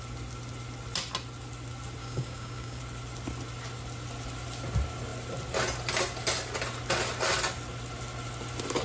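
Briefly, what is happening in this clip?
Ground pork cooking over low heat in a small saucepan, giving a soft steady sizzle over a low hum. A few sharp clicks are heard.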